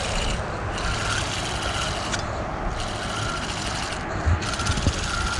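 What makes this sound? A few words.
fishing reel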